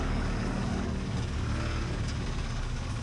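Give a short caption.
Motorcycle engine of a tricycle (motorcycle with a sidecar) running steadily under way, heard from inside the sidecar cabin.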